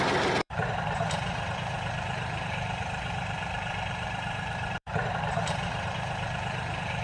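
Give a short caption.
Tractor engine sound idling and running, broken by several abrupt cuts.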